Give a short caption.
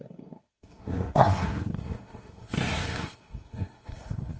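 Leopard roaring.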